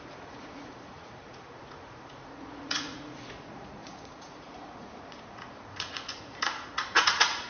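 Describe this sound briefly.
Metal parts and hand tools clinking and clicking as an alternator is fitted to its mounting bracket on the engine.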